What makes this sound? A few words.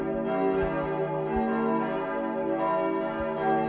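church bells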